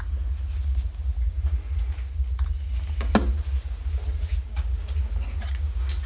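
Small clicks and taps of a mobile phone being handled and set down on a bedside table, with one sharper click about three and a half seconds in, over a steady low rumble.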